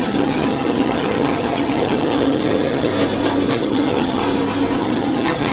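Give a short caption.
Handheld butane torch flame burning with a steady hiss, passed lightly over wet acrylic paint to bring air bubbles to the surface and pop them.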